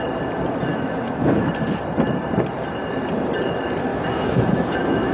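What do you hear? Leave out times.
Approaching CSX diesel freight train: a steady rumble of the locomotive and cars on the rails, slowly growing louder.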